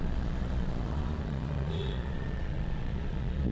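Steady, loud street traffic noise: motorbike and car engines running and passing close by in a busy city street.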